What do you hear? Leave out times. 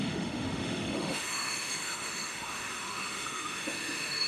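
Freight train cars rolling past: a steady rumble and rattle of steel wheels on rail.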